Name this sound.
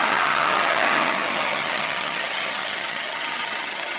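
truck engine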